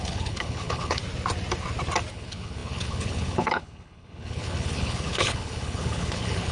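Light clicks and taps of bamboo pieces being handled on a wooden tabletop, with a louder cluster of knocks about three and a half seconds in, over a steady low hum.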